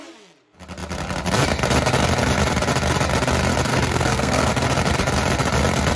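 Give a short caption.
Top Fuel nitro drag motorcycle engine revving in a burnout, its pitch rising slightly. After a brief cut to silence, it runs loud and steady with a dense, harsh rattle.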